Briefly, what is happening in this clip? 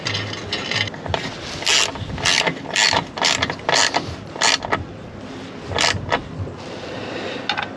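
Hand ratchet clicking in a run of short strokes as a bolt is worked into the steel compressor mounting plate.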